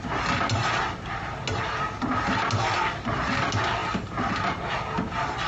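Spatula stirring eggs in a skillet: faint, irregular scrapes and taps of the spatula against the pan.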